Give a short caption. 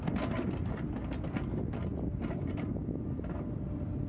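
Kubota mini excavator's diesel engine running steadily under load, its pitch shifting as the boom and bucket work.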